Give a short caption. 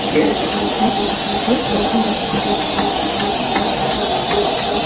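Stand mixer's motor running at low speed, its dough hook kneading a stiff one-kilo batch of brioche dough before the butter is added: a steady hum with a constant tone.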